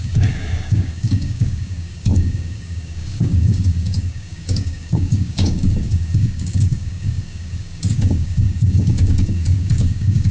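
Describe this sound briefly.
Typing on a computer keyboard: irregular runs of keystrokes with short pauses, and a few sharper key clacks.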